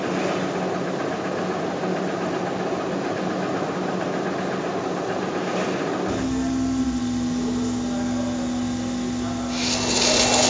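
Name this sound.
vacuum cleaner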